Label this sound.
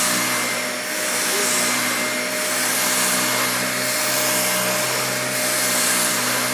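vacuum cleaner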